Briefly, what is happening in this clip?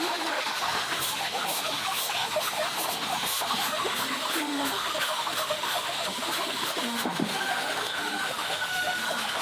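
Water running and splashing steadily.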